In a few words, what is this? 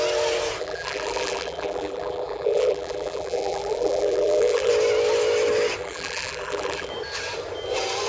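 RC excavator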